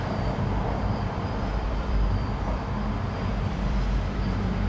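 Steady low rumble and hiss of background noise, with no distinct event.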